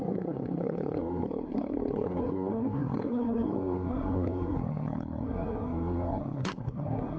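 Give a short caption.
Enduro motorcycle engine heard from on board the bike, revving up and down over and over as it rides a bumpy dirt trail.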